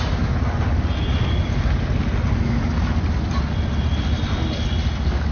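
Mini tractor engine running steadily with a constant low drone.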